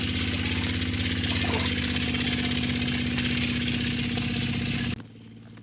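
An engine idling steadily with an even, unchanging hum, cutting off abruptly about five seconds in.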